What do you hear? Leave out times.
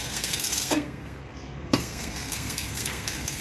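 Metal workshop noise: a steady mechanical noise with scattered sharp metallic clinks and knocks, changing abruptly several times.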